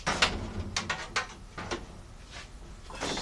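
Handling noises: a string of light knocks and clicks, the sharpest just under half a second in, then a brief rustle near the end.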